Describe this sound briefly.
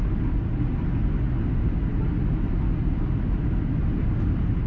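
Steady low cabin noise inside a Boeing 737-800 in descent, heard at a window seat: the CFM56 turbofan engines and the airflow over the fuselage, even throughout.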